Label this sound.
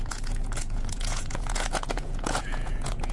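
card pack wrapper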